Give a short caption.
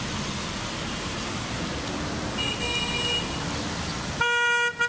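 Street traffic on a wet road.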